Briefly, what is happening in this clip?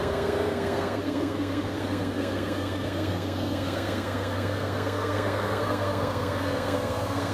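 Diesel engines of heavily loaded logging trucks running steadily on a dirt road, their pitch shifting a few times through the stretch.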